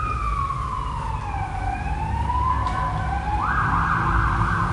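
A siren-like tone gliding slowly down in pitch, then rising a little, over a low rumble. About three and a half seconds in, a steady hissing tone joins at about the same pitch.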